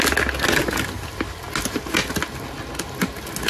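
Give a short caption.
Foil-laminate MRE pouches crinkling and crackling as they are handled.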